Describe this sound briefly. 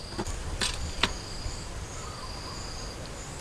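A metal spoon clinking and scraping on a stainless steel tray a handful of times as cooked fish is picked off the bones, with insects chirping steadily in the background.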